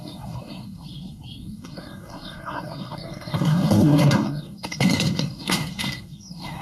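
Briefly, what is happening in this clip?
Chicks peeping in many short, falling chirps, with chickens clucking around them. Now and then louder knocks and clatter from the metal sprayer parts being taken apart.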